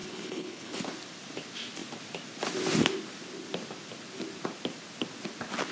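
Stylus tapping and stroking on a tablet screen as points and short dashes are drawn: a string of light, irregular ticks, with two louder brief rustling sounds about half a second and two and a half seconds in.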